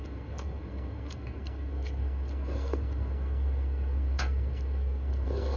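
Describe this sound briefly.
Close-miked eating: chewing and mouth sounds, with scattered sharp clicks of a spoon and utensils against a glass serving dish, over a steady low hum.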